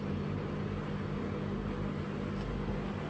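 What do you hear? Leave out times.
Steady low hum of an aquarium's filter and equipment running.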